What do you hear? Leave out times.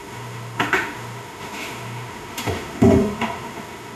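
Kitchenware being handled at a sink: scattered clinks and clatters of dishes and utensils.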